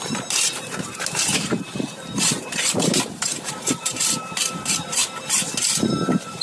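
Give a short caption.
Stiff brooms sweeping dry leaves and twigs across a concrete yard, in irregular scraping strokes with knocks and clatter as the debris is moved.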